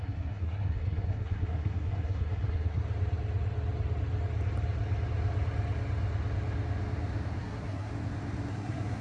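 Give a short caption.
Two diesel-electric freight locomotives working under power at the head of an intermodal train, a steady low engine rumble with humming tones that grows steadily louder as they approach.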